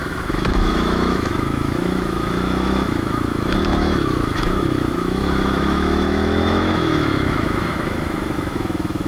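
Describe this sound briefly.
Small pit bike engine running, its pitch rising and falling with the throttle.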